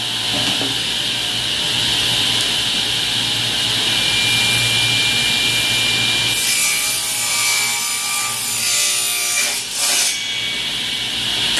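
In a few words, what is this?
table saw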